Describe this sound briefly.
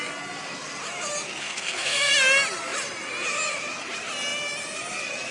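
Several 1/10-scale nitro RC touring cars' small two-stroke glow engines running as a high-pitched whine, their pitch rising and falling as they rev through the corners.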